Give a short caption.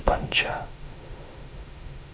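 Whispered speech in short phrases with brief pauses between them.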